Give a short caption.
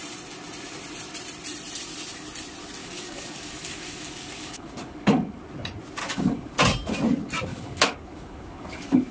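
Welding on a sheet-metal boat hull.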